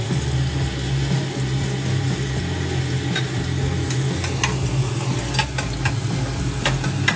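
Chopped vegetables sizzling in hot oil in a nonstick kadai, over a steady low hum. A spatula clicks and scrapes against the pan several times in the second half.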